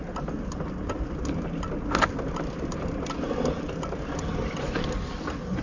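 Honda CB125F's single-cylinder engine running quietly at low revs, with light, evenly spaced ticking about three times a second.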